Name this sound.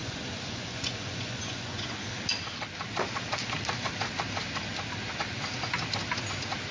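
impact wrench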